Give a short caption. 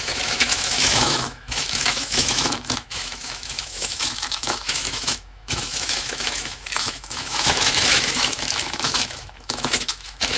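Plastic bag crinkling and rustling as costume jewelry is rummaged through, with small clinks of beads and chain. It runs on in irregular bursts with a few short pauses.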